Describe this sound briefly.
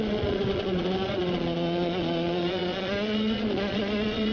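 125cc two-stroke shifter kart engine at racing speed, heard from on board. Its pitch climbs and falls through the corners, with sudden steps as it changes gear.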